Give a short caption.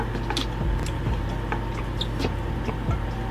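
Eating sounds: irregular small clicks and crackles as fingers pick apart crispy fried duck on a plate and he chews, over a steady low hum.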